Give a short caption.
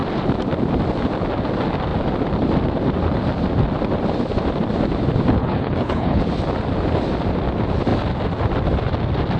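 Wind buffeting the microphone: a steady, loud, low rush with no distinct events.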